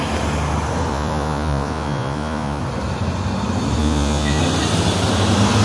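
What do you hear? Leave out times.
City street traffic: a steady wash of passing cars' engines and tyre noise.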